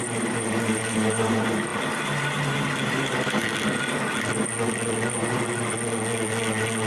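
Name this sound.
lathe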